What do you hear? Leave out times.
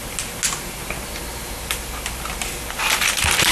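Hardcover picture book being handled and its page turned: a few faint clicks.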